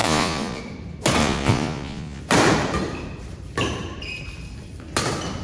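Badminton rackets striking a shuttlecock back and forth in a fast doubles rally: sharp cracks about once a second, each ringing on in the echo of a large hall.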